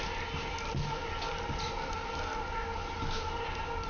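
Steady room hum of several fixed tones, with one dull thump about a second in and a few fainter knocks after it.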